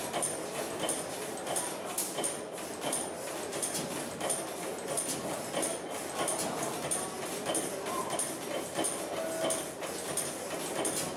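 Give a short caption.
Deutz horizontal stationary gas engine with crosshead running steadily: an even, rhythmic mechanical clatter with regular light ticks.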